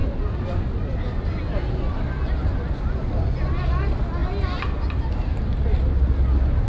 Bitan, Xindian Dist., New Taipei City - Holiday and Visitor
Holiday and Visitor
Xindian District, New Taipei City, Taiwan, 25 July 2015